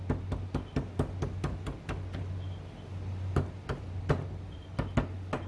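Kitchen knife tapping and chopping lightly on slices of raw pork shoulder against a cutting board: quick, irregular knocks, about three or four a second. The blade is breaking up the sinew in the meat, under a steady low hum.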